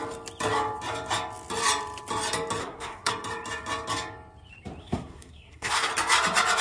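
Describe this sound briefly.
A metal spatula scraping the steel top of a Blackstone gas griddle to clean off cooked-on residue. It is a long run of rasping strokes, some long and some short and quick, with a ringing note running under them.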